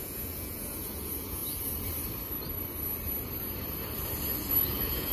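Freight train's autorack cars rolling past at close range: a continuous rumble of steel wheels on rail that grows a little louder toward the end.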